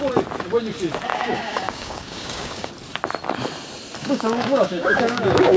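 Sheep bleating, with some people's voices mixed in.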